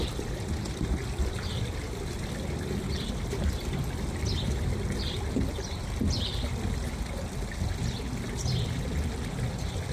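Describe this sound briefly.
Garden hose water trickling.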